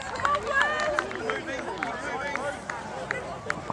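Several voices calling and shouting over one another on a junior rugby field during a maul, with scattered short knocks and footfalls from the players pushing on the grass.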